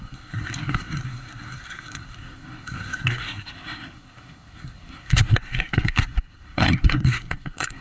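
River water splashing and sloshing around hands holding a salmon at the surface for release. A burst of loud splashes and knocks comes in the second half as the camera is plunged underwater.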